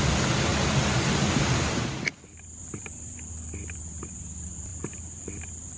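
A loud, even rush of water noise cuts off abruptly about two seconds in. It gives way to quieter forest ambience: a steady high-pitched insect drone with faint scattered ticks.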